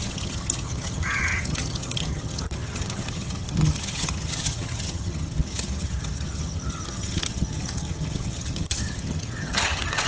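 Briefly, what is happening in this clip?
Open wood fire crackling with many small pops.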